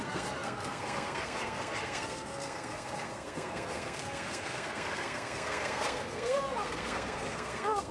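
Ground fountain firework (anar) burning on the road with a steady spraying hiss as it throws out sparks.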